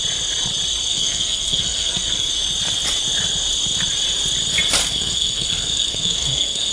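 Steady, high-pitched chorus of insects such as crickets in tropical forest, with a single sharp click about four and a half seconds in.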